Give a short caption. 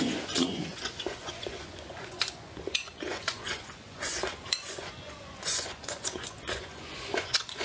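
Close-up eating sounds: chopsticks clicking irregularly against the bowl, with chewing of stir-fried green chillies and cured pork.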